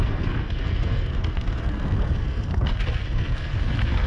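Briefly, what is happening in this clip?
Hardtail mountain bike ridden over cobbles and rocky dirt trail: tyres rumbling and the bike clattering over stones, with frequent sharp clicks. Heavy wind rumble on the microphone runs under it all.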